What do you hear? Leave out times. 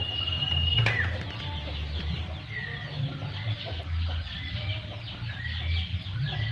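Chickens clucking with other birds chirping, over a steady high-pitched hiss.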